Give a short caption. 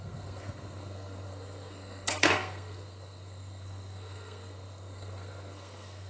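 A kitchen knife clicking against a ceramic plate while dhokla is cut and a piece freed.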